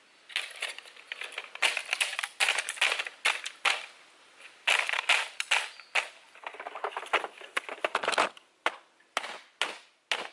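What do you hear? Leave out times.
Bamboo being split and worked by hand: quick runs of sharp cracks and knocks that stop and start in bursts.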